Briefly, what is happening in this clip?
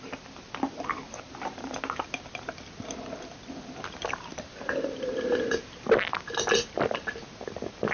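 Close-miked person chewing a mouthful of honeycomb.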